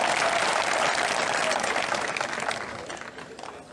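Audience clapping, a dense patter of many hands that tails off and dies away about three seconds in.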